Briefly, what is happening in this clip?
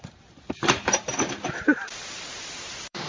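A BMX bike and rider hitting concrete.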